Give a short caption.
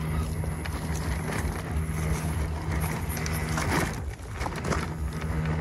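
Electric motors and gearboxes of small RC crawler trucks whining as they drive over rough ground, with tyres and chassis scraping and knocking.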